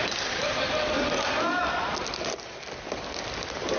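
Inline hockey game in an arena: spectators and players shouting over sharp clacks of sticks and the plastic puck on the court and boards. A quick run of clacks comes about two and a half seconds in, then the crowd noise drops away abruptly and only a few clicks are left.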